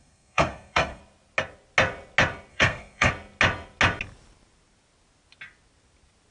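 Hammer blows on the rusty rear brake drum of a Yamaha Big Bear 400 ATV, knocking it to free it from the axle, where it is stuck tight. About nine sharp metallic strikes come a little under half a second apart, each ringing briefly, followed by two light taps near the end.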